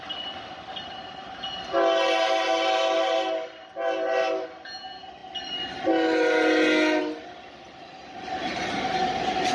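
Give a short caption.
Florida East Coast Railway diesel locomotive's multi-chime air horn sounding long, long, short, long, the standard grade-crossing signal.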